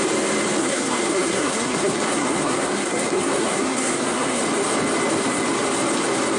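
Remington diesel-fired torpedo heater running steadily: the blower fan and the lit burner make an even rushing noise with a faint steady tone. It sounds healthy, the fan turning at full speed on a replacement capacitor after being stuck.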